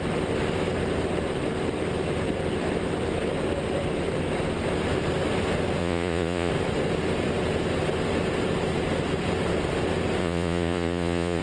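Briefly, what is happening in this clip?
Ultralight trike's pusher engine and propeller running steadily in flight, at an even pitch and level throughout.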